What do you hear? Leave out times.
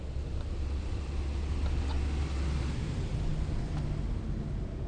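Invacare TDX SP power wheelchair rolling along, its drive motors humming over a steady low rumble of the wheels on pavement.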